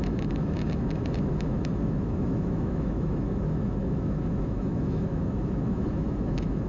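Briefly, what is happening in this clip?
Airbus A320-232 taking off, heard from inside the cabin: its two IAE V2500 engines at takeoff thrust give a loud, steady rumble.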